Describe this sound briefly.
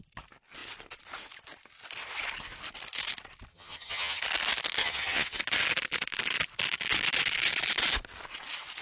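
Velcro hook circle peeled off knit fabric close to the microphone.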